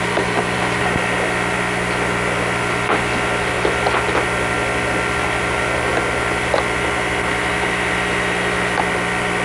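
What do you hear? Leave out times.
Steady electrical hum, with a few faint short clicks scattered through it.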